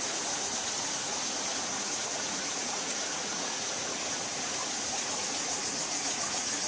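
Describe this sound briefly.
Mountain stream water running over rocks, with a small cascade spilling between boulders: a steady, unbroken rush.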